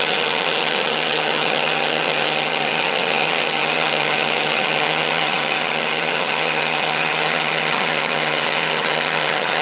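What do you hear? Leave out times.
Diesel engine of a modified John Deere garden pulling tractor running steadily under load as it drags a stoneboat sled, holding an even pitch and growing gradually louder.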